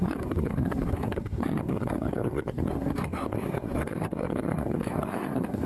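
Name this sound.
wind noise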